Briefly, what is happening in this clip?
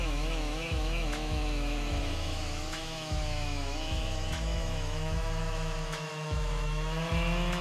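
Two-stroke chainsaws cross-cutting large logs at full throttle, the engine note sagging as the chain bites into the wood and climbing again as it frees. The sound changes abruptly a few times as one cut gives way to another.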